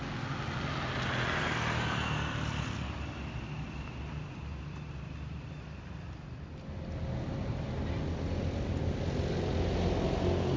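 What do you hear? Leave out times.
Motor vehicles passing on a road.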